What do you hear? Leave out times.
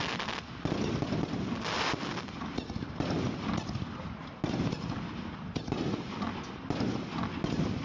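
Fireworks finale.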